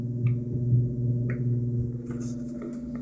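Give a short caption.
A metal toilet-stall door latch clicks sharply.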